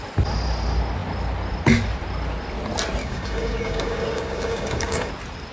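One sharp knock about one and a half seconds in, with a few fainter clicks after, as a log is levered into place on a bandsaw mill bed with a hand tool.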